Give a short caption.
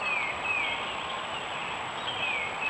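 Wild songbirds chirping and calling over a steady outdoor hiss.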